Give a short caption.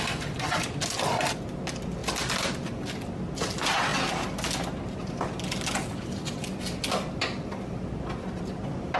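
Slotted metal spatula scraping and clicking under a fruit galette on a parchment-lined metal baking sheet, prying it loose from burnt, hardened juice. Irregular scrapes and clicks come one after another.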